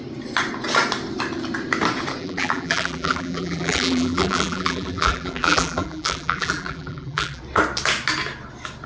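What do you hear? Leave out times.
Light wooden craft pieces and paper being handled and set down on a table: irregular clicks, taps and knocks.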